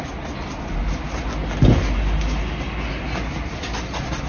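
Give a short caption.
A leather cap-toe shoe being buffed with water in quick, soft rubbing strokes, broken by four dull knocks.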